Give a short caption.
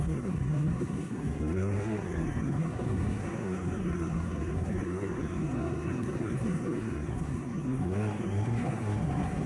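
Small boat engine on a wooden longboat running steadily under way, with a low drone that pulses slightly.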